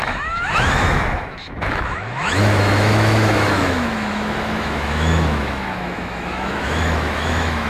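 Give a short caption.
Onboard sound of an E-flite Turbo Timber's brushless electric motor and propeller whining under a rush of wind, its pitch stepping up and down with throttle changes.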